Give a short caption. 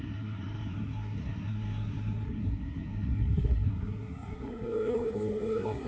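Mack LEU garbage truck with a McNeilus Contender body and Curotto-Can arm, its engine and hydraulics running loudly as the arm lifts and dumps a cart.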